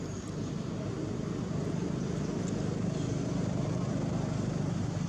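Steady low rumble of outdoor background noise that grows a little louder about two seconds in.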